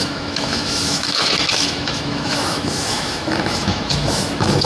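Origami paper rustling and crinkling as hands fold and crease it against a table, in scattered taps and two short bursts, about one and a half seconds in and again near the end, over a faint steady hum.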